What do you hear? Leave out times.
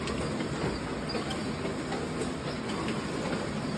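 Automatic rotary PET bottle rinsing and filling machine running: a steady mechanical clatter with water spraying and splashing, and a few short bursts of hissing.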